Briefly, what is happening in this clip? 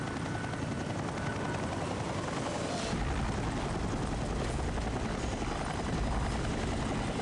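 Helicopter flying low, its rotor and engine running steadily.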